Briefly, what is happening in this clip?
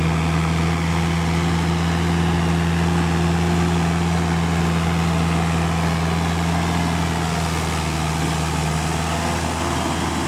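Kubota M7950DT tractor's diesel engine running steadily under load while pulling a rotary tiller through a wet rice field.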